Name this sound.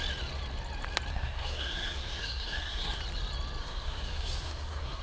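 RC crawler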